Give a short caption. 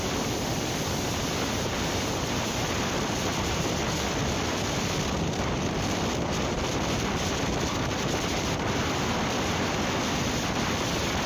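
Loud, steady wind rush on the microphone of a motorcycle cruising at about 100 km/h in sixth gear, with no engine note standing out from it.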